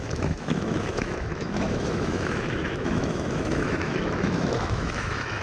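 Inline skate wheels rolling steadily over pavement, a continuous gritty rumble broken by a few small clicks.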